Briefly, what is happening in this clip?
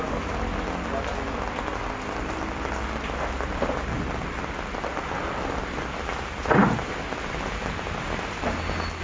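Heavy typhoon rain falling steadily on a wet concrete floor, with a few brief knocks and splashes from laundry being handled in plastic basins.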